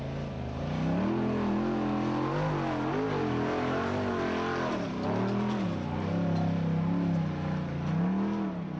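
Formula Offroad buggy's race engine revving hard on a steep sand-hill climb. The pitch rises and falls again and again as the throttle is worked.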